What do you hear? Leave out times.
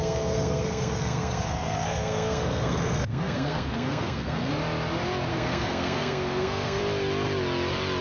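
Cars doing burnouts: engines revving hard and holding high revs while the rear tyres spin and smoke. It comes in several short cuts.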